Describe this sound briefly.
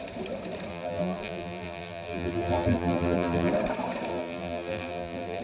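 Scuba divers' exhaled bubbles heard underwater.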